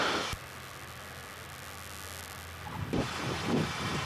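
Cockpit audio of a Cessna 172 in the landing flare and touchdown, heard through the headset intercom. A short rush of noise at the start cuts off abruptly, leaving a low steady engine-and-airflow hiss, and a thump comes about three seconds in as the wheels settle onto the runway.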